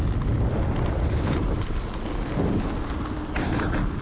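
Wind buffeting the microphone of a rider on a moving e-bike: a loud, steady low rumble, with a few sharp clicks about three and a half seconds in.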